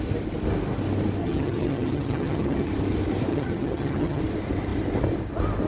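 Outboard motor of an inflatable rescue boat running at a steady hum while the boat pushes through rushing floodwater, with water splashing and wind buffeting the microphone.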